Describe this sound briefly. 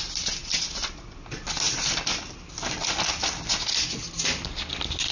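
Sheets of paper rustling and flicking as a router's printed manual, leaflets and warranty card are handled and shuffled, in quick, irregular crisp flutters.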